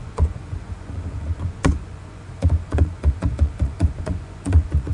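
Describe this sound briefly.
Computer keyboard typing.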